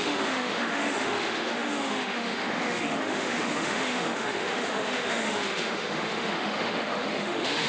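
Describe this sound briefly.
NASCAR stock cars racing past at speed, their V8 engines at full throttle. Many overlapping engine notes each drop in pitch as a car goes by, one after another without a break, so it sounds like a continuous loud pack of cars.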